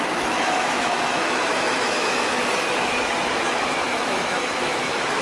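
Hong Kong double-decker tram running along its street tracks, heard from the upper deck: a steady rolling noise with a faint thin whine above it.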